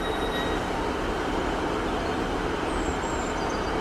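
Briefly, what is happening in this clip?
GWR Class 150 Sprinter diesel multiple unit standing at the platform with its Cummins diesel engines idling steadily.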